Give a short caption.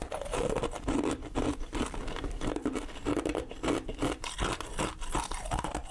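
Close-miked crunching and chewing of frozen basil-seed ice: a dense, continuous run of crisp cracks as the ice pieces are bitten and ground.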